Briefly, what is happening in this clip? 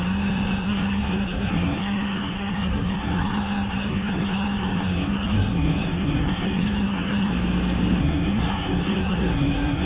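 Steady low hum with a hiss, unchanging throughout: the nest camera's outdoor microphone, with no eagle calls.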